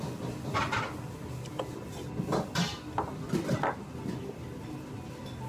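Eating ramen from a bowl with chopsticks: a run of short noisy sounds and small clinks of tableware about a half to three and a half seconds in.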